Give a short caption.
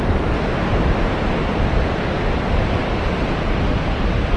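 Steady wash of surf breaking on a rocky shoreline, with wind buffeting the microphone.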